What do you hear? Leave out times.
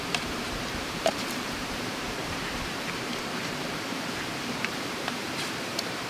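Steady rush of a stream's flowing water, with scattered small clicks and knocks.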